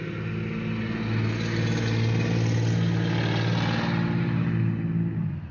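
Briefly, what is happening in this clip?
A motor vehicle passing close by.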